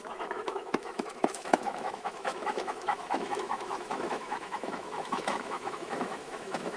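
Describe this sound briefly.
Perdiguero de Burgos hunting dog panting, with irregular crunching footsteps on dry, cloddy soil.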